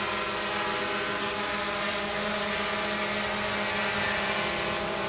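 Small quadcopter drone hovering, its propellers and motors giving a steady multi-toned whine. It is on a test hover after being repaired for damage from an earlier hard landing.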